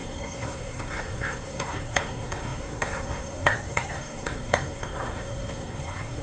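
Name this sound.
frying food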